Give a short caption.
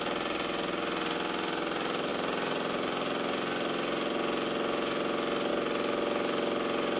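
Märklin 4097 model steam engine, fed by a homemade boiler, running fast with its steam valve open full: a rapid, steady mechanical beat.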